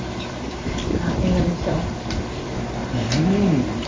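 Indistinct voices talking quietly, over a low steady hum, with a couple of faint short clicks.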